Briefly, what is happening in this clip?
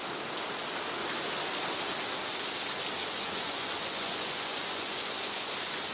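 Steady heavy rain, with runoff water splashing onto wet ground.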